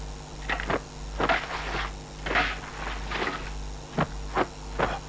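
A large calligraphy brush swung and twirled through the air in martial-arts flourishes: a string of short whooshes and swishes that come faster in the second half, over a steady low hum.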